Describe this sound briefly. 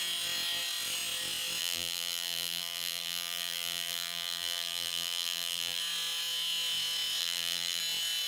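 Electric angle grinder with an abrasive disc grinding the cutting edge of a steel lawn mower blade, sharpening its bevel: a steady grinding with a high whine from the disc and motor.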